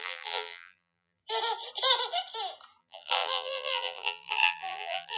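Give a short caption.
A baby laughing and giggling in high-pitched bursts. A short giggle comes first.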